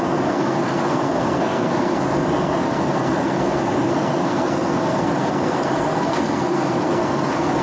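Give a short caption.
Steady in-flight cabin noise of a Boeing 737-800: the even drone of its CFM56-7B turbofan engines and airflow over the fuselage.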